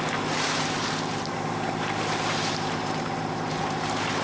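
A sailboat under way at sea: a steady low engine hum, with water washing along the hull and wind on the microphone swelling and easing every second or two.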